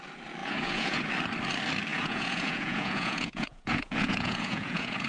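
Hand-crank ice auger cutting into lake ice: a steady scraping grind of the blades shaving the ice, breaking off briefly near three and a half seconds in.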